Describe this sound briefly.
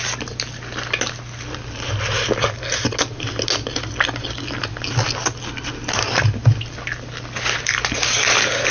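Close-miked eating: bites into a paper-wrapped Aloha burger with lettuce, bacon and pineapple, with crunching, chewing and crinkling of the paper wrapper in irregular snaps and crackles.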